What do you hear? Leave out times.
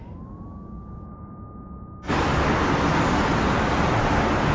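Tail of a crash.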